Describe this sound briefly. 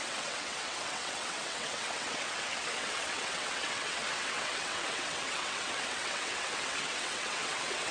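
Steady rushing and splashing water in a shallow tank crowded with hybrid magur catfish.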